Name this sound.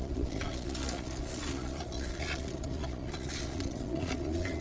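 flower pot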